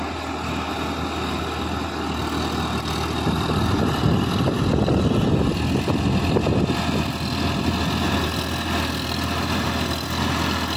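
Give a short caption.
Sonalika DI-50 RX tractor's diesel engine running steadily under load as it pulls a rotary tiller through a flooded paddy field, with water and mud churning around the tiller.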